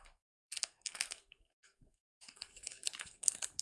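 Plastic candy-bar wrappers crinkling as they are handled, in two spells of faint crackling, the second starting about halfway through.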